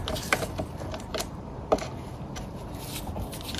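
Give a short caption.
A handful of faint, sharp metallic clicks and taps as a socket bit on a ratchet extension is fitted against the automatic gearbox's drain plug.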